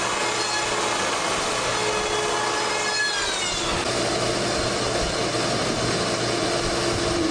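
Handheld router running and cutting a scarf slope into white ash boards, a steady loud cutting noise. Near the end its motor is switched off and its whine starts falling in pitch as it winds down.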